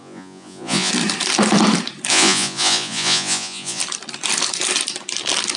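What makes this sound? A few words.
plastic bag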